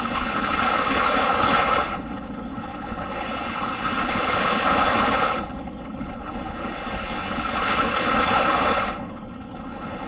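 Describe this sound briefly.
Eureka PowerSpeed upright vacuum cleaner running.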